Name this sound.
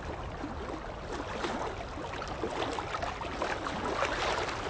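lake water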